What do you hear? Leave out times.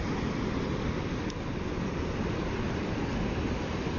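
Steady rush of whitewater pouring out of a stone dam outlet into a river pool, heard close by.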